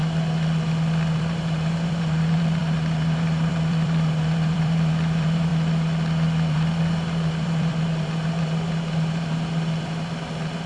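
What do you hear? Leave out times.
Single-engine light aircraft's piston engine and propeller in cruise flight, heard inside the cockpit as a steady, loud drone with a strong low hum.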